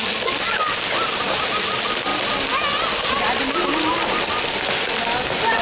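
Tempeh and vegetables frying in oil in a wide metal wok: a steady sizzle with small crackles.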